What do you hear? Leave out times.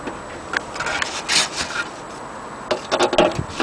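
Handling noise.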